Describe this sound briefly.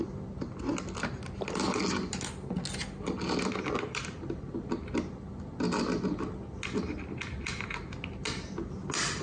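Hard plastic toy jet parts being handled and pressed together: irregular clicks, taps and scrapes of plastic as pieces are fitted back in, with a couple of sharper clicks.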